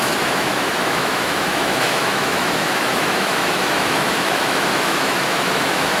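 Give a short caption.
Steady, even hiss of background noise, with a few faint soft ticks scattered through.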